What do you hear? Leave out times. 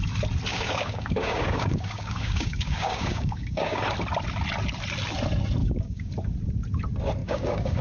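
River water splashing and trickling around a wooden fishing boat, with many small irregular splashes and drips.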